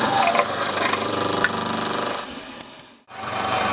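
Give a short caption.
Small milling machine running.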